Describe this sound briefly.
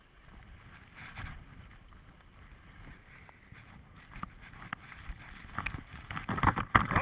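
Skis sliding and scraping on packed snow during a downhill run, heard from a camera worn by the skier. The rushing noise comes in a few louder swells with quieter gliding between.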